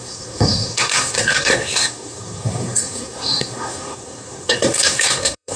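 A metal spoon scraping and clinking against a steel bowl of tomato paste, in two bouts of clatter: one about a second in and another near the end.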